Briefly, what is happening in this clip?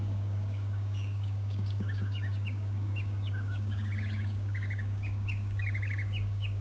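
Ducklings and goslings peeping: many short, high peeps in quick runs, now more, now fewer, over a steady low hum.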